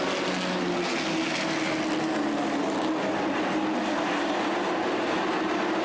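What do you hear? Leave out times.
Dirt-track race trucks running laps together, a loud, continuous engine drone whose pitch wavers slowly up and down.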